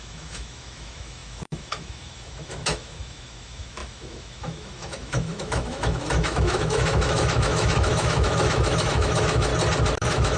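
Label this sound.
sewing machine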